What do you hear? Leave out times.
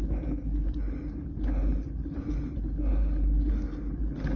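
Wind rumbling on the microphone of a mountain bike on the move, over a steady ride noise.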